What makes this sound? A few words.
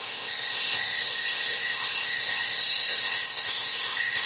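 grinder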